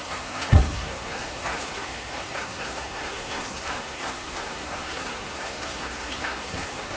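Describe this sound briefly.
Rain falling steadily, with many small drop ticks over an even hiss.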